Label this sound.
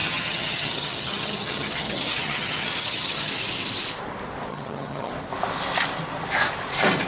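dog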